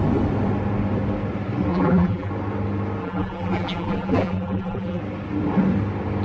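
Mouth sounds of someone eating by hand: a few short chewing smacks and clicks, the strongest about two seconds in and just past four seconds. Under them runs a steady electrical hum from an appliance.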